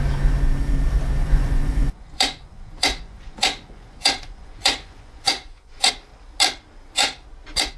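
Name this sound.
metronome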